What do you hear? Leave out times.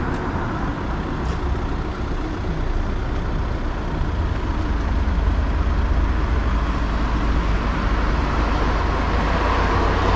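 Road traffic at a junction: vehicle engines running and cars moving past.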